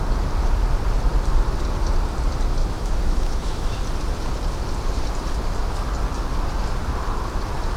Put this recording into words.
Tånga forest, Vårgårda. Recorded with Tascam DR-100 mk3 and primo EM-172 stereo pair.